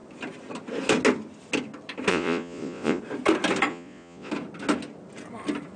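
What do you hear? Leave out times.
Metal window regulator rail of a 2003 Honda Odyssey passenger door scraping, clanking and rattling against the door's inner sheet metal as it is worked out through the access opening.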